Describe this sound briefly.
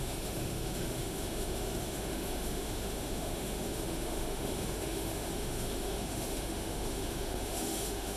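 Aquarium air stone and filter running: steady bubbling and trickling water over a low, steady pump hum.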